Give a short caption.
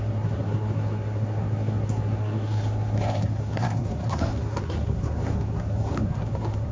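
Boat engine idling with a steady low hum.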